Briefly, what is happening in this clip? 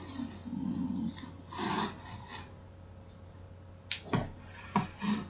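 Irregular rubbing and scraping noises.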